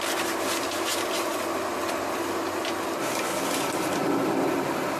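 Steady background hum with a few light clicks and taps as ingredient containers are handled over a bowl of flour.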